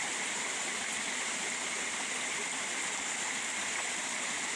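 Rocky mountain stream rushing over boulders: a steady, even water noise.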